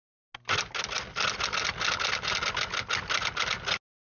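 A rapid, even run of sharp clicks, about seven a second, like typewriter keys, starting about half a second in and cutting off suddenly.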